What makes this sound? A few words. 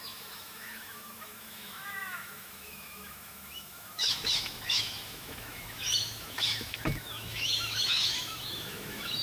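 bird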